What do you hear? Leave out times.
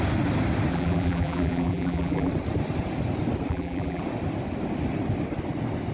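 Large ocean waves breaking on a rocky shore, a continuous rush of surf that swells as sets break, mixed with wind buffeting the microphone.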